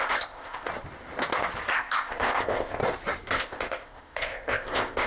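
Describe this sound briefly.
Irregular crunching, cracking and knocking, like wood or camp gear being handled and broken.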